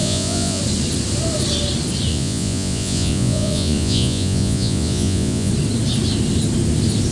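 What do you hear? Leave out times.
Small birds chirping repeatedly.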